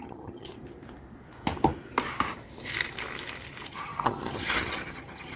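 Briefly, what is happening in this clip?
Pomegranate arils being crushed by hand in a stainless-steel colander: an irregular, wet crunching as the seeds burst and their juice is pressed out.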